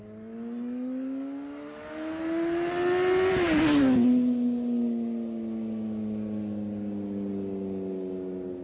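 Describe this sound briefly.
A 2007 Yamaha FZ6 Fazer S2's 600 cc inline-four running through a Scorpion Factory Oval slip-on exhaust with the baffles (dB killers) removed. It revs up hard from near the camera, climbing in pitch with sudden breaks at the gear changes, and fades off.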